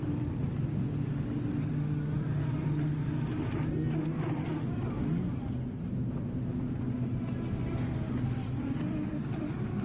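ProBoat Recoil 26 electric RC speedboat running fast over choppy water: a steady low drone with a fainter whine over it, mixed with the rush of spray and water.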